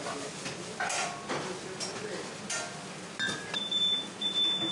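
Plates and cutlery clinking and knocking in a restaurant kitchen, a few separate sharp strikes with the loudest about three and a half seconds in. A steady high-pitched tone starts just after it and holds.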